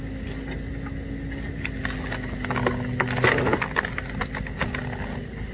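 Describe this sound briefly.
Tree stump wood cracking and splintering as the jaws of a Green Attachments RAC 08 hydraulic stump shear crush into it.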